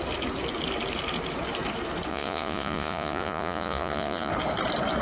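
Pot of spicy jeongol stew bubbling on a camp stove: a soft, steady hiss with scattered small pops.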